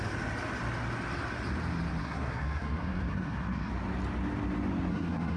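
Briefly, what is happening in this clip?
Road traffic driving past on a busy road.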